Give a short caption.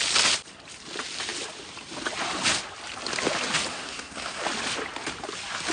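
Water splashing as a flooded ditch is bailed by hand with a small bucket.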